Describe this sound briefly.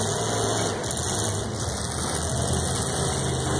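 Several pickup truck engines revving and running loud, their pitch rising and falling as they accelerate, with a few bangs from trucks ramming each other.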